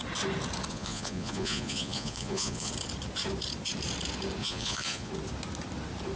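Small scissors snipping through thin paper: a string of short snips at an uneven pace as a small curved teardrop shape is cut out.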